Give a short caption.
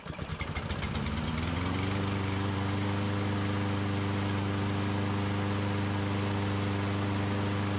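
Lawn-Boy push mower's small single-cylinder engine starting.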